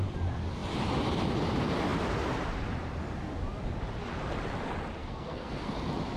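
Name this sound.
ocean waves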